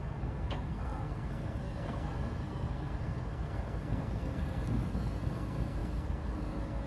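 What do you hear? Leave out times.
Diesel engine of a Kobelco hydraulic excavator running steadily under load as it drags a steel sand-dredge barge.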